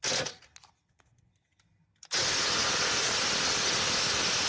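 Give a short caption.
Milwaukee half-inch impact wrench hammering on the crank pulley bolt of a Honda D-series engine, trying to break the stubborn bolt loose.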